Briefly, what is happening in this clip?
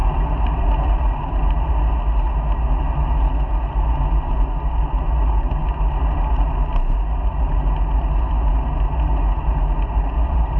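Steady, dull rumble of wind buffeting a bicycle-mounted GoPro camera while riding, with road noise from the bike underneath.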